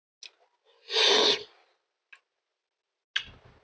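Close-up mouth sounds of eating ripe mango: a loud wet slurp about a second in, with a few short lip smacks and clicks around it.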